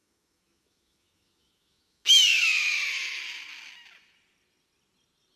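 A single eagle scream: a sharp call that starts suddenly about two seconds in, slides down in pitch and fades away over about two seconds.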